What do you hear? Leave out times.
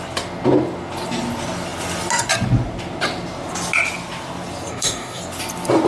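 Kitchen dishes and cutlery clinking and knocking: a dozen or so irregular sharp clinks and short clatters over a low steady hum.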